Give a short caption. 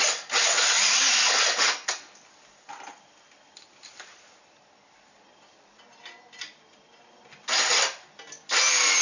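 Cordless drill boring holes into a wall for wall plugs. A few short bursts come first.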